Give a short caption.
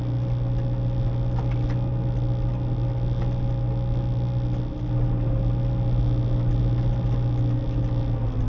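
Bobcat T66 compact track loader's diesel engine running steadily under load, heard from inside the cab.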